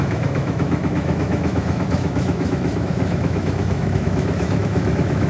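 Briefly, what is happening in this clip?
Engine of a small self-propelled concrete mixer vehicle running steadily with a fast, even chugging beat.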